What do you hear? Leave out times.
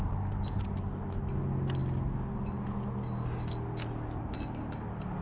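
Steady drone of road traffic from the highway below, with engine notes shifting slowly in pitch, overlaid by the jangle and clink of a climbing-gear rack.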